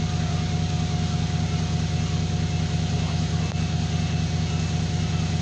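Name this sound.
bus engine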